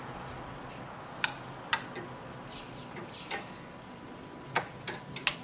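Irregular light clicks and taps as smoked salmon pieces are picked off a wire smoker rack onto a plate, scattered at first and coming closer together near the end.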